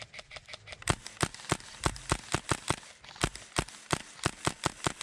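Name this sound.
airsoft rifle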